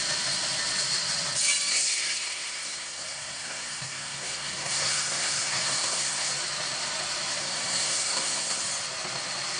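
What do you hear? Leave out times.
Large sawmill band saw running with a steady hiss and a faint high whine, swelling louder several times as the palm log is worked on the carriage.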